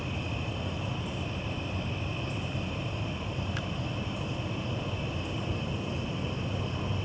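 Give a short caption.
A steady chorus of crickets trilling without a break, over a constant low background hum.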